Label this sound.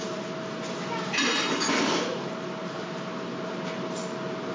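fork and bowl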